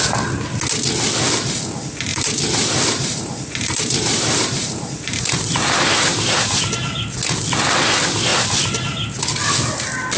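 Dry, dusty charcoal powder with small gritty chunks being squeezed and crumbled in bare hands and sifted back into a plastic tub. It makes a soft gritty hiss broken by a few sharp crunches.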